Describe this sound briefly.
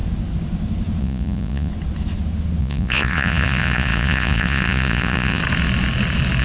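BNSF diesel freight locomotive rumbling as it approaches at low speed.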